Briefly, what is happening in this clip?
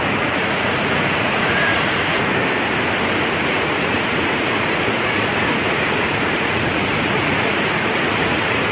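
Muddy floodwater pouring over a small falls in a river in spate: a steady, unbroken rushing of water.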